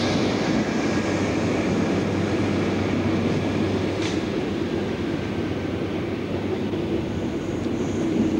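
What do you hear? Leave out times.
Passenger train coaches rolling past close by: a steady rumble.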